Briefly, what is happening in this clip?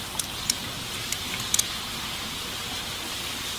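Steady rush of a creek running over rocks.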